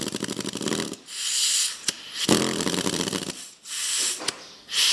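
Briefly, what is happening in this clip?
Licota ATA-1401 pneumatic valve lapping tool run on compressed air, running free for its first try: three short bursts of rapid mechanical pulsing, with sharp hisses of air between them.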